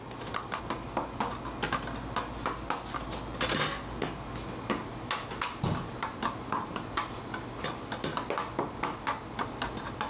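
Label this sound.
dough shaping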